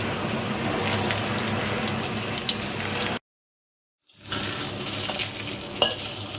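Pan-fried leek dumplings sizzling in oil in a wok: a steady crackling hiss. It cuts out for about a second midway, then comes back, and a metal spatula gives a single tap against the wok as the dumplings are turned.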